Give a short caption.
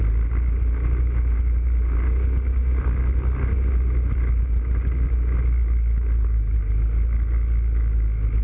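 ATV engine running steadily under way, picked up close by a camera on the quad's front rack, with a heavy, even low rumble.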